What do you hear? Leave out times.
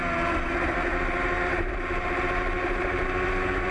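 Yamaha YZF-R6 sport bike's 600 cc inline-four under race load, heard onboard.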